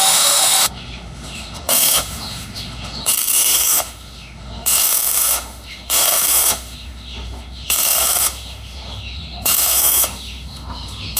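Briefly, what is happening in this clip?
Stick-welding arc on a cast housing's bore.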